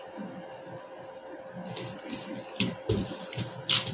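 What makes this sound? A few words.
computer mouse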